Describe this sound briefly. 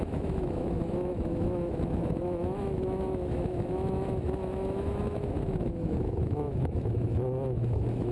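Mazda MX-5 Miata's four-cylinder engine being driven hard through an autocross course, its revs repeatedly climbing and falling off as the driver accelerates and lifts between cones.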